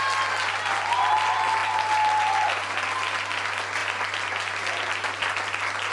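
Audience applauding, with a few long held cheers over the clapping in the first half.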